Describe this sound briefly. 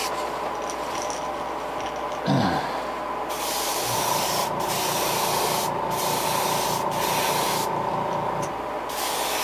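Airbrush spraying paint onto a fishing lure in hisses.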